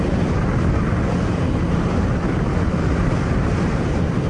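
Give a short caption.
Ducati Scrambler Sixty2's air-cooled L-twin engine running at a steady cruise, mixed with heavy wind rush on the helmet microphone and road noise. The engine is new and being run in.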